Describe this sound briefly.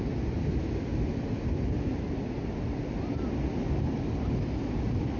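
Ocean surf breaking and washing up a sandy beach, a steady rush of noise, with wind.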